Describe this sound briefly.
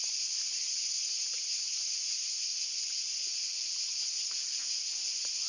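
Steady, high-pitched chorus of insects chirring.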